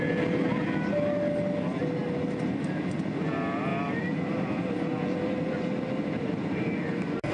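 Passenger jet cabin noise on a night landing approach: a steady low rush of engines and airflow, with a thin engine whine that shifts in pitch a few times. The sound cuts out for an instant near the end.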